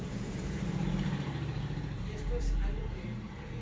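A motor vehicle's engine rumbling past, with a low rumble that swells about a second in and again near three seconds before easing off.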